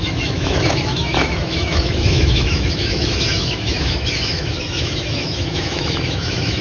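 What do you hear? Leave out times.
Nesting colony of white egrets in mangrove trees, a steady background of bird calls and chatter, over a low rumble.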